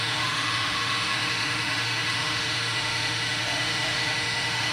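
Steady electrical mains hum: a constant low buzz made of several fixed tones, with faint wavering tones above it.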